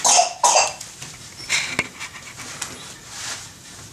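A person coughing: three quick coughs right at the start, then one more about two seconds in, with a sharp click.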